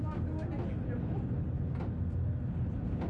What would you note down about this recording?
Onboard the vaporetto in Venezia, recorded with Zoom H6